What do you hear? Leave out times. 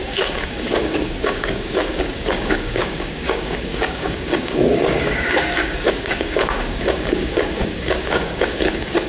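Close-miked mouth sounds of eating steamed snake: steady chewing and biting.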